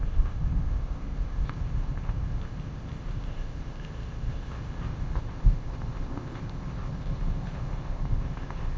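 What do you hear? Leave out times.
A bicycle rolling over a gravel track, heard from a helmet-mounted camera: a steady low rumble of tyres and wind with scattered clicks and knocks as the bike jolts over stones.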